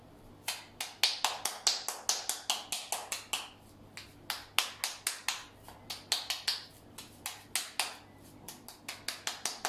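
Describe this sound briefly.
Ground chicken mince being thrown and slapped from palm to palm.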